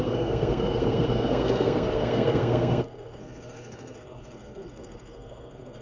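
Drill press running with a carbide-tipped masonry bit pressed into a hardened steel knife tang, a steady grinding hum. About two and a half seconds in it drops abruptly to a quieter hum with a thin high whine.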